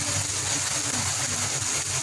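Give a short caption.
Pointed gourd slices frying in hot oil in a pan, a steady sizzle.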